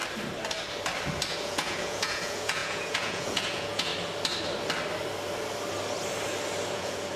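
Industrial vacuum cleaner running steadily with a whine as its hose nozzle is worked over a wooden panel. Sharp knocks come at an even pace, about twice a second, over the first five seconds.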